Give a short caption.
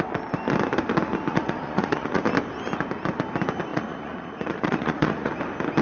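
Aerial fireworks bursting in quick, irregular succession.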